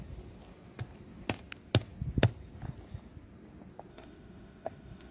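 Large knife chopping into a spiky durian husk. Three sharp knocks about half a second apart near the middle, with a few fainter taps and clicks around them.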